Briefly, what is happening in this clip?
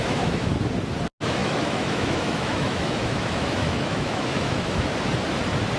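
Waterfall cascading over rock.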